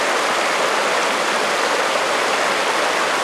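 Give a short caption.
Shallow rocky mountain creek flowing over cobbles and small riffles, a steady rushing water sound.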